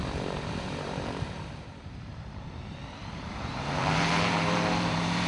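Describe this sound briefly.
The Rotax 912S flat-four engine and propeller of a Zenith STOL CH 701 light plane running at full take-off power through a short take-off run to lift-off. It dips quieter for a moment.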